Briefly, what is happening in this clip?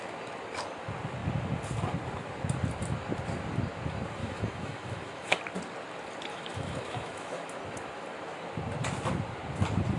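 Thick, soapy liquid being stirred and worked in a large mixing bowl.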